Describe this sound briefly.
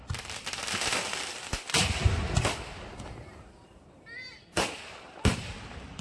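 Fireworks display.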